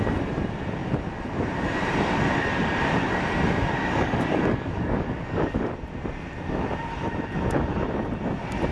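Twin-engine widebody jet airliner climbing out just after rotation, its turbofans at takeoff power: a steady roar with a thin steady whine riding on top.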